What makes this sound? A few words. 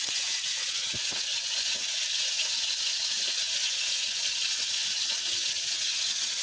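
frying meat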